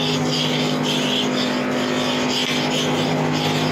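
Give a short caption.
Induction cooktop humming steadily under a stainless steel saucepan of curdled milk, while a spoon scrapes lightly around the pan.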